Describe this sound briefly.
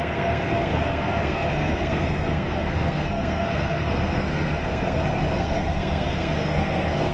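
Airbus A321-231's twin IAE V2500 turbofan engines at taxi power as the airliner rolls past on the taxiway: a steady jet rumble with held whining tones above it.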